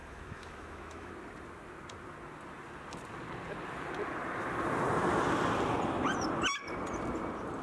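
A car drives past on the road. Its tyre and road noise swells to a peak about four and a half to five and a half seconds in, then fades. A few short high chirps come near the end.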